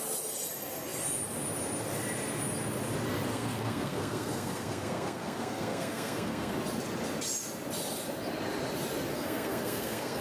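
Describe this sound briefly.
Double-stack container cars of a freight train rolling past: a loud, steady rolling noise of steel wheels on rail, with thin high-pitched wheel squeals coming and going.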